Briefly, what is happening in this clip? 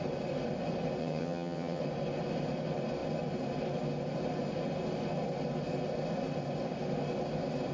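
Gas-fired forge burner running with a steady, unchanging rush of flame.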